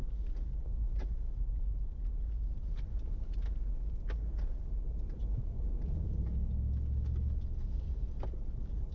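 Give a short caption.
Toyota 4Runner's 4.7-litre V8 pulling the truck over a trail, over a constant low rumble.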